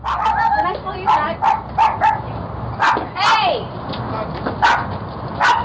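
A guard dog barking repeatedly, about a dozen short barks in quick runs, heard through a doorbell camera's microphone.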